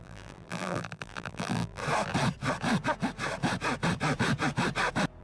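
Small folding handsaw cutting across a thin wooden board: a few slow strokes, then quick short strokes about five a second, stopping just before the end as the cut goes through.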